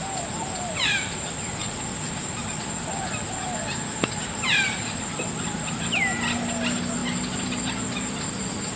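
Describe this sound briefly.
Outdoor insect and bird chorus: a steady high-pitched insect drone.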